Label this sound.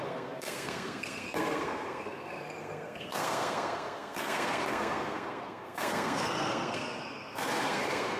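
badminton racket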